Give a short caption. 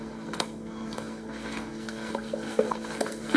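Water poured in a thin stream into a plastic basin of soapy liquid while a plastic spoon stirs it, with scattered light clicks of the spoon against the basin. A faint steady hum runs underneath.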